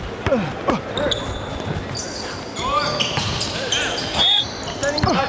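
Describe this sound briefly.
A basketball being dribbled and bouncing on a hardwood gym floor during a game, with players' voices calling out across the hall.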